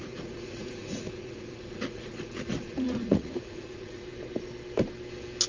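Thick pomelo rind being torn off by hand: scattered soft tearing and crackling, sharpest about three and a half and five seconds in, over a steady low hum.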